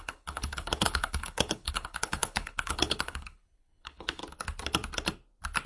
Sound effects > Objects / House appliances
Close-mic recording of mechanical keyboard typing.